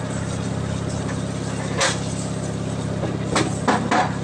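Sharp clacks of a plastic container being handled while fried boboloni doughnuts are coated in powdered sugar: one about two seconds in, then three quick ones near the end, the last the loudest. A steady low hum runs underneath.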